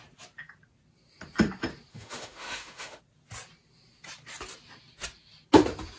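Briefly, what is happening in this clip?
Foam packing blocks being rubbed and pulled off a resin 3D printer by hand.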